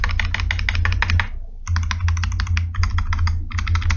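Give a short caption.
Fast, continuous typing on a Glorious GMMK TKL mechanical keyboard with lubed Zealios V2 65g tactile switches, PBT keycaps and foam-damped case: a dense stream of keystrokes with short pauses.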